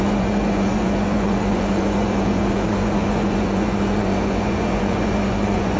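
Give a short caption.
Steady hum of hydroelectric power plant machinery, with one strong low tone and a faint high whine above it, unchanging throughout.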